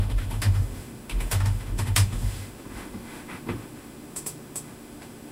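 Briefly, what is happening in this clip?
Typing on a computer keyboard.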